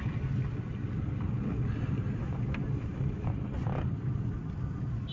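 Inside a car's cabin while driving: a steady low rumble of engine and road noise.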